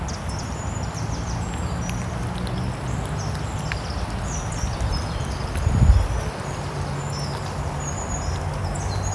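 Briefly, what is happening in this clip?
Steady rain hiss with birds chirping again and again over it and a low engine hum underneath.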